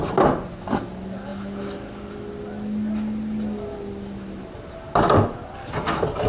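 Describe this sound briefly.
Hands handling a plastic dash piece and wiping it with an alcohol-dampened paper towel: rubbing and rustling.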